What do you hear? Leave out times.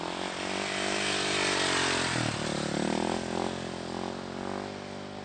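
Dirt bike engine revving and running under throttle during wheelies, its pitch climbing and dropping with the throttle.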